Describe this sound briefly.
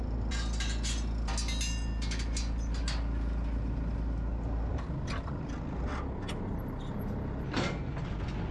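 Tractor engine running steadily as it drives, with a low rumble and frequent knocks and rattles from the loader and its load.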